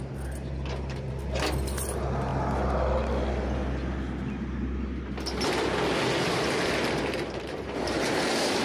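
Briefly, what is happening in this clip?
Padlock on a steel rolling shutter clicking a few times as it is unlocked with keys.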